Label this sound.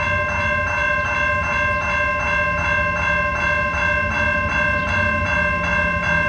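crossing bell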